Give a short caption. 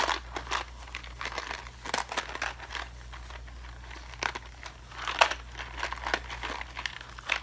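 A clear plastic package of craft jewels being squeezed and turned in the fingers: the plastic crinkles while the loose gems inside click against each other, in an irregular, fast run of crackles and small clicks.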